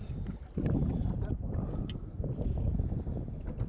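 Wind buffeting the microphone on an open boat, with water lapping against the aluminum hull and a few light clicks.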